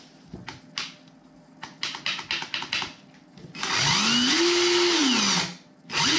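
Avid Power 20V cordless impact wrench's motor run with nothing on the drive. It whirs up in pitch, holds for about two seconds and winds down, then gives a second short burst near the end. Before that come a few light clicks as the square drive is worked by hand, rattling in its play (backlash).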